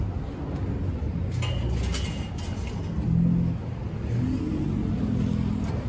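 Steady rumble of road traffic, swelling as a vehicle goes by about halfway through, with a few metallic clinks of a wire grilling basket being handled about one and a half seconds in.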